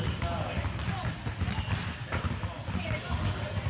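Many basketballs being dribbled at once on a hardwood gym floor: a dense, irregular patter of overlapping bounces, several a second.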